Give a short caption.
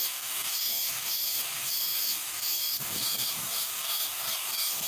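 Angle grinder with an abrasive disc grinding a steel keris blade: the motor's steady whine under the hiss of the disc on the steel.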